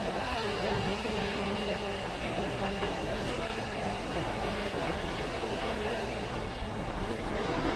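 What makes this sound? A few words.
ship machinery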